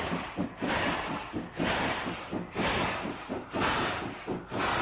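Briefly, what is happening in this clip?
Steam locomotive working hard with a heavy freight train on a gradient.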